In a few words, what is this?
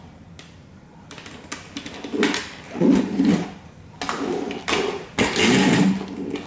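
toy car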